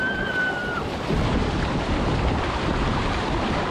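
Surf breaking and washing in the shallows around a small fishing boat as it is pushed out, with wind buffeting the microphone; the rumble of water grows louder about one and a half seconds in. A single high, steady tone sounds for about the first second.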